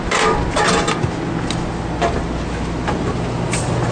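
Footsteps and knocks of someone climbing a motorhome's entry steps and going in through its door: two loud clatters under a second in, then fainter knocks, over a low steady hum.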